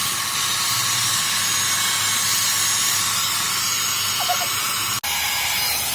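Dyson Airwrap-style dupe hot-air styler running, its fan blowing a steady airy hiss through the curling barrel as a lock of hair is wound on it. There is a momentary dropout about four and a half seconds in.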